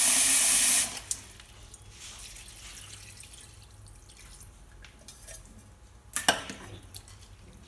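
Kitchen tap running steadily into a pitcher, shut off about a second in. Then water is poured gently over glass noodles in a glass bowl, with a sharp clink near the end.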